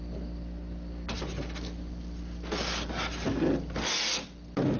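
Steel blades of a homemade claw stabbing into and scraping through a block of styrofoam: a string of short rasping scrapes, the loudest about four seconds in and two more close together near the end.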